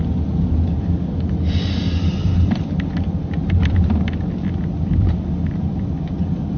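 Low, steady rumble inside a moving car's cabin, with a brief hiss about one and a half seconds in and then a run of faint light taps, fingers on a smartphone screen.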